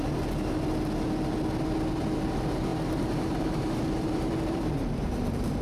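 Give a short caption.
Volvo B7TL bus's cooling fan whining steadily over the engine and road rumble, heard from inside the passenger saloon.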